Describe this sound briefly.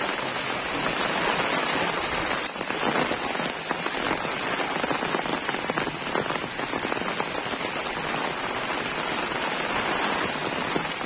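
Heavy monsoon rain falling steadily on an umbrella overhead and on the wet road and foliage around.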